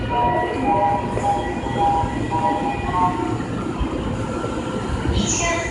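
Train and platform sounds at a railway station, with a run of short steady tones that change pitch about every half second in the first half, over a low rumble. A brief high hiss comes near the end.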